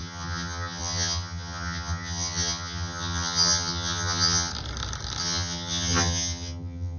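Steady rubbing and scraping of hand work on a surface, which stops about six and a half seconds in; a few light clicks follow.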